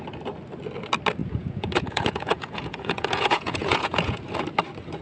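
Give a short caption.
Thin plastic water bottle crackling and clicking as it is handled with a live crab inside.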